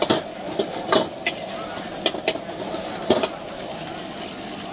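Metal ladle scraping and clanking against a steel wok as leafy greens and bean sprouts are stir-fried, over a steady sizzle of the vegetables in hot oil. About seven sharp clanks come in the first three and a half seconds, then the sizzling goes on alone.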